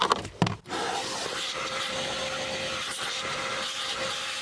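Vacuum cleaner with a narrow nozzle running steadily with a faint whine. It is sucking leaves out of a car's cabin air filter housing so they cannot fall into the blower motor. It starts about a second in.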